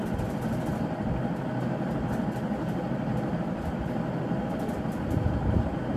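Steady low background hum and rumble, with no speech.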